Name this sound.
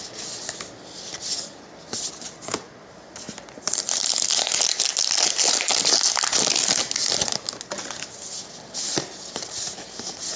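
card pack wrapper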